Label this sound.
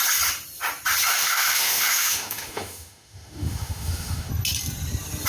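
compressed air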